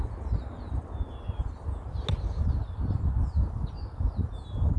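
A single crisp click of a Callaway MD4 wedge striking a Callaway Chrome Soft X golf ball on a partial wedge shot, a little over two seconds in. Birds chirp throughout over a low rumble.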